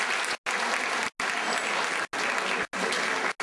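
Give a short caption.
Theatre audience applauding steadily.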